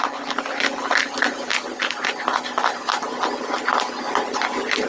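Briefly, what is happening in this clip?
Close-miked crunching and chewing of dry clay chunks, sharp brittle crackles coming in irregular clusters of bites over a faint steady hum.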